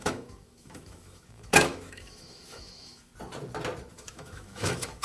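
A sheet-metal light reflector and a plastic grille on a bathroom vent-fan-heater being handled and worked loose: several scattered knocks and scrapes, the sharpest about one and a half seconds in.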